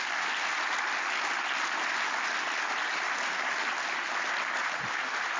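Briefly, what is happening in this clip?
Audience applauding.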